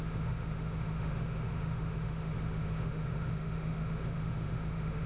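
Case IH 75C tractor's diesel engine running steadily at a constant speed.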